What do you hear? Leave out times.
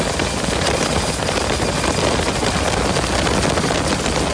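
Long-tail boat engine running hard at speed, loud and rough, with wind on the microphone.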